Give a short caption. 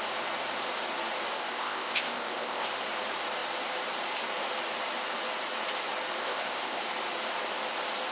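Steady hiss of rain on the shop roof, with a TIG welding arc running on thin sheet steel beneath it and a few faint ticks.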